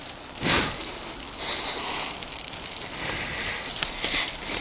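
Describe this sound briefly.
Mountain bike rolling along a dirt singletrack: steady tyre noise on packed dirt and dry leaves.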